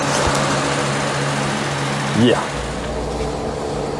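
A steady low mechanical hum that gives way, a little past the middle, to a low rumble.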